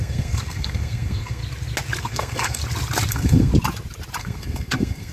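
Splashing and sloshing of shallow muddy water as a catfish is caught by hand and put into a pot, with a run of wet slaps and clicks in the second half, loudest about three seconds in. A steady low rumble runs underneath.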